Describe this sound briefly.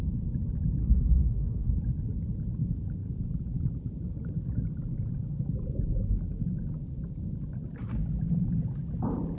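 Deep underwater rumble and gurgling of a ship's hull moving into a flooded dry dock.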